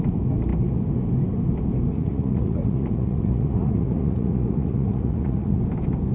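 Steady cabin noise inside an Airbus A340 climbing out after takeoff: the engines and the airflow over the fuselage make an even, low rumble.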